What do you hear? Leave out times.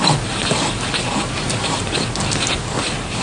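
16-day-old Brussels Griffon puppies suckling at their mother: faint, irregular wet clicks and smacking.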